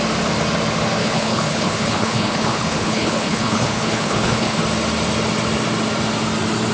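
John Deere combine harvester running at a steady hum while its unloading auger empties wheat into a grain trailer.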